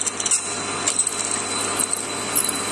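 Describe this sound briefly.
Steady hiss of heavy rain.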